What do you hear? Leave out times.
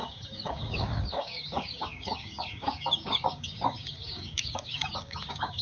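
Baby chick peeping: a rapid, continuous run of short high peeps, with scattered small crackles as eggshell and straw are handled.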